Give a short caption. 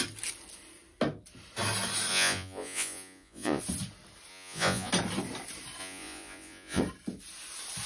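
Metal hand plane cutting along the edge of a spruce board.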